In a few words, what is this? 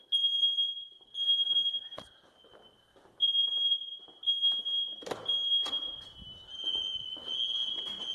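smoke alarm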